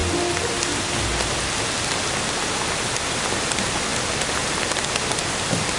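Steady heavy rain falling on a wet wooden deck, an even hiss with single drops ticking through it.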